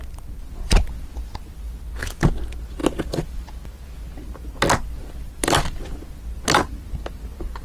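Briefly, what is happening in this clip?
Clear blue slime mixed with soft clay being poked, squeezed and folded by hand, giving sharp clicking pops as trapped air bursts.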